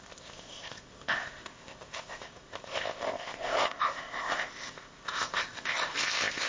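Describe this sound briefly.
Clear plastic film crinkling and tearing as it is peeled off a small plastic Twozies blind box.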